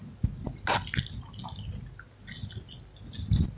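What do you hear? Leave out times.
Curd rice being stirred and mixed in a bowl: faint wet squishing with a few soft knocks scattered through.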